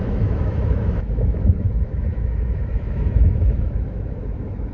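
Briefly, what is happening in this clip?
Steady road and engine rumble heard from inside a Ford Transit camper van cruising on a freeway.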